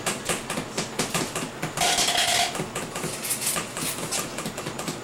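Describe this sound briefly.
A rapid, irregular run of light clicks and taps.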